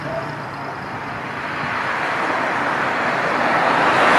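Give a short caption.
Steady jet engine noise from a Boeing 737 MAX 8's CFM LEAP-1B turbofans as the airliner rolls along the runway.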